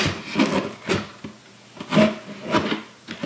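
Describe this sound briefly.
Scissors cutting and scraping through packing tape on a cardboard box, with the cardboard rubbing and knocking as it is handled.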